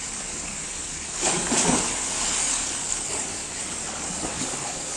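Steady hiss of running water, swelling briefly about one and a half seconds in.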